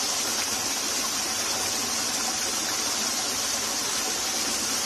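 Steady rush of flowing water in a small ditch, an even hiss with no distinct splashes or other events.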